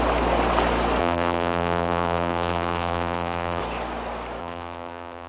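Steady rush of flowing river water, an even outdoor noise that gradually fades out over the last few seconds.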